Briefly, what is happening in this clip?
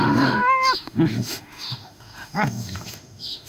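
Puppies whining and yelping in high, wavering cries during rough play.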